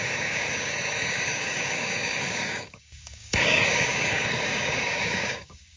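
MAP gas torch flame hissing steadily while heating a copper line-set joint for soft soldering. It goes out about two and a half seconds in, relights with a sharp click, and hisses again for about two more seconds before shutting off.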